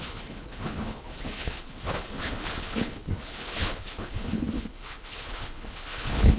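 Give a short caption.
Hands rubbing and pressing on clothing during a dry massage: irregular rustling strokes of fabric.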